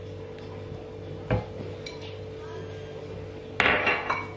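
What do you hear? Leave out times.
Wooden spoon knocking and scraping against an enamelled cast-iron skillet as it pushes butter around.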